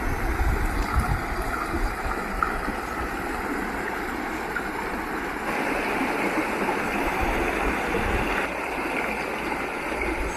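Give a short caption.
The Jemez River rushing over rocks in a shallow riffle.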